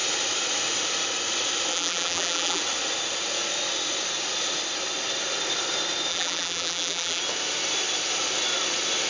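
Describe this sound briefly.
MD902 Explorer NOTAR helicopter running on the ground before takeoff, its twin turboshaft engines and turning main rotor making a steady turbine whine over a constant rush of air.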